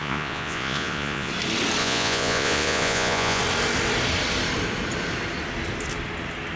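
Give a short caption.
Steady outdoor traffic noise.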